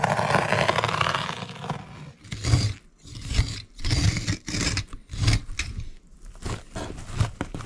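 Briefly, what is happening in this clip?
Thick chopped strand mat fiberglass being scored and torn by hand.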